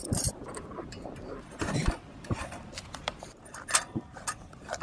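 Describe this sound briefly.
Metal tire levers clinking and scraping against a motorcycle wheel rim as a flat front tire is worked off to reach the inner tube. It is an irregular string of sharp clinks and knocks mixed with rubber-and-metal scraping.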